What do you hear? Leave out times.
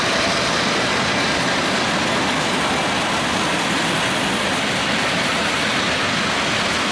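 BNSF freight train rolling past: diesel locomotive engines running over a steady rumble and clatter of steel wheels on the rails.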